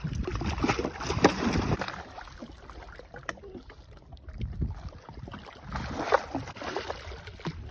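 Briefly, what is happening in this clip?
Lake water splashing and sloshing around a jet ski as a rider clambers aboard, with wind on the microphone and irregular knocks and splashes.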